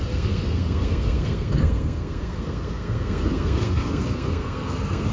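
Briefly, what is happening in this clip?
A large diesel coach engine rumbling at low revs as the coach climbs a steel ferry loading ramp into the car deck, with a few faint clanks from the ramp under its wheels.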